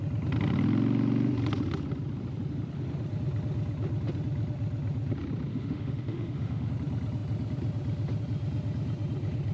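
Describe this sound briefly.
Motorcycle engine running steadily as the bike rides along, heard from the rider's position.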